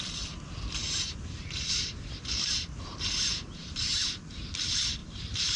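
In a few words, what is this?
fly line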